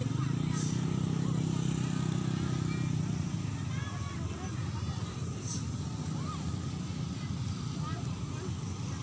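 An engine running close by, loudest in the first three seconds and then fading, over the chatter of a crowd.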